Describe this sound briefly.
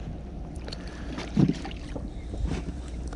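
Low wind rumble on the microphone, with a few soft knocks of movement in a small plastic boat.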